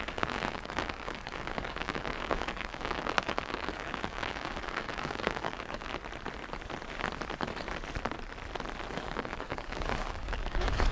river Drava, Loka - walking, excavated gravel
rain drops, umbrella, flow of river water